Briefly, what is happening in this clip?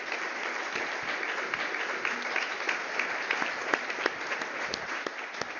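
Audience applauding: dense, steady clapping from a large crowd, with single sharp claps standing out.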